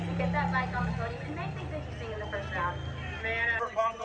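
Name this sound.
motorcycle engine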